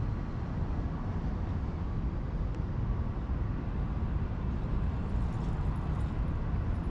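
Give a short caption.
City street ambience: steady road traffic noise from passing cars and buses.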